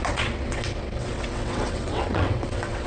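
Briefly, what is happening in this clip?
A spatula stirring a soft, wet bread-yeast sponge in a stainless steel bowl, with irregular taps and knocks against the metal as it is mixed.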